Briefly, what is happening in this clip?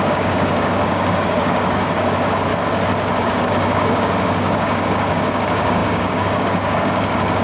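Antique car driving at road speed, heard from inside its cabin: a steady engine drone under road and wind noise.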